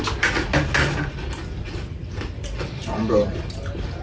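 Cereal being eaten: a few short clicks and crunches in the first second, then a brief voiced hum of a person tasting a little after three seconds in.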